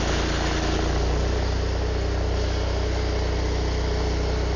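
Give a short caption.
Trailer-mounted pressure washer: its engine runs steadily under the hiss of the high-pressure spray from the lance, flushing downstream-injected chemical solution out of the hose ahead of a fresh-water rinse.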